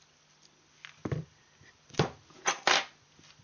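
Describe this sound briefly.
Small metal tools and phone parts being handled on a bench mat: scattered clicks and knocks.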